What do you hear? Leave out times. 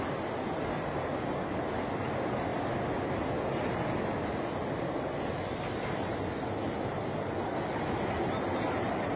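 Steady rolling rumble of electric bumper cars running over a concrete floor, with no clear bumps.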